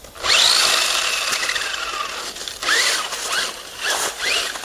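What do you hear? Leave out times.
Brushless motor and drivetrain of a Traxxas Stampede 4x4 RC truck whining, the pitch rising and falling over and over as the throttle is worked.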